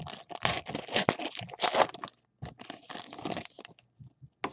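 Foil trading-card pack wrapper crinkling and crackling as it is handled, most heavily over the first two seconds and again briefly around three seconds in.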